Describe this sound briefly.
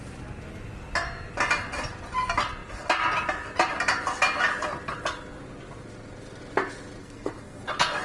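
Homemade lever-operated pipe bender pressing a curve into a round steel pipe: repeated metal clinks and knocks as the lever, die and pipe shift against each other.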